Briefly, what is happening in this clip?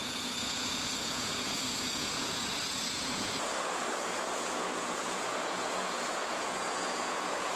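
Lockheed L-188 Electra's Allison 501 turboprop engines running on the ground during start-up.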